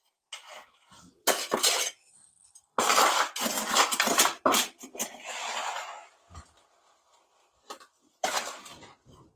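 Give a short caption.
Small hand trowel scraping stiff, gritty concrete mix out of a plastic five-gallon bucket in repeated scraping strokes, coming in bursts with short pauses between.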